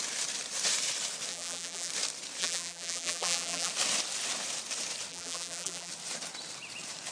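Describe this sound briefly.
A litter of puppies scrambling and rooting through dry fallen leaves.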